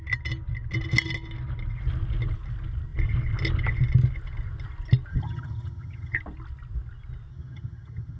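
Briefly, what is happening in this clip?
Action camera in its waterproof housing bobbing at the sea surface: a muffled low rumble of water against the housing, with water sloshing and several sharp splashes and knocks.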